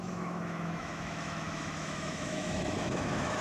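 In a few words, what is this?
drift car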